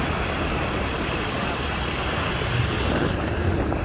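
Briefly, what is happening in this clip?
Steady rush of wind and traffic noise while riding a motorbike through busy city traffic, with the engines of the surrounding scooters and cars running.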